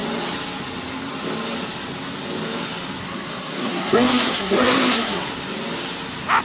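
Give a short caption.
1994 Camaro Z28's Vortech-supercharged 383 stroker V8 running, just started after sitting for a few months.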